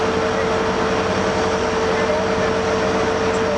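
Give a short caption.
Narrow-gauge diesel locomotive No. 19 idling close by: a steady engine drone with a constant whine on top, unchanging throughout.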